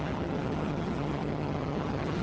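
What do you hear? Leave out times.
Small waves washing steadily onto a sandy shore, with wind buffeting the microphone.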